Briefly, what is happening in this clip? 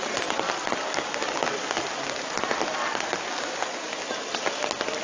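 Rain falling on a surface: many irregular sharp taps over a steady hiss.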